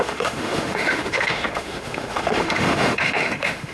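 Hand trigger spray bottle spritzing a series of short squirts at irregular intervals onto still-warm welded iron.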